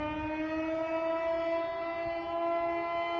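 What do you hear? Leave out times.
Outdoor tornado warning sirens wailing, two sirens at slightly different pitches slowly rising and overlapping into a dissonant chord.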